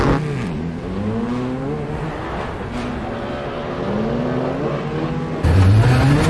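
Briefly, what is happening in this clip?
Rally car engine revving hard, its pitch climbing and dropping again and again, with tyres skidding on loose dirt.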